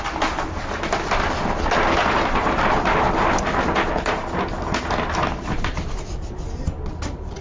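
A large sheet of stiff black chart paper being rolled up into a tube, crackling and rustling with many small crinkles; loudest in the middle, thinning to scattered crinkles near the end.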